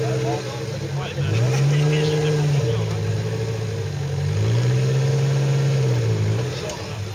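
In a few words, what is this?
4x4 engine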